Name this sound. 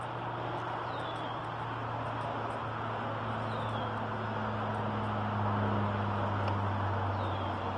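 rain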